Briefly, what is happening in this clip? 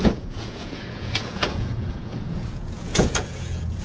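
Rummaging through dumpster trash: paper, cardboard and plastic bags rustling and scraping.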